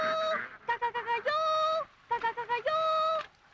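A reedy wind instrument plays a bouncy phrase: a long held note alternating with a quick run of short, repeated lower notes, about every second and a half.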